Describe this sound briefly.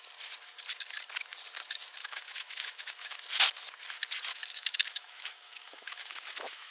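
Handling noise from wiping wet plastic in-wall speakers dry with a cloth: irregular rustling and rubbing with scattered small clicks and knocks as the speakers are turned over and set down.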